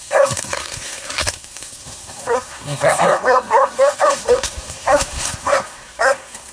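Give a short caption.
Spitz hunting dog barking at quarry during a badger hunt.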